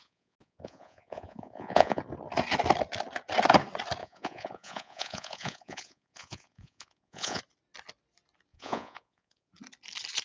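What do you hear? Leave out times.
Plastic shrink-wrap crinkling and tearing as it is stripped from a trading-card box.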